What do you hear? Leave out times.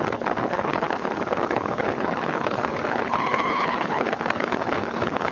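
Tige RZR tow boat running steadily at skiing speed, its engine mixed with wind on the microphone and the rush of water.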